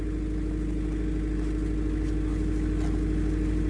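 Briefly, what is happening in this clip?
Angle grinder cutting through a pipe.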